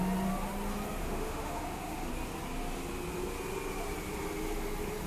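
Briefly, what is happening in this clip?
Seibu 6000 series electric train running, heard from on board: the whine of its Hitachi GTO VVVF inverter motor drive, several tones drifting in pitch, over the steady rumble of wheels on rail.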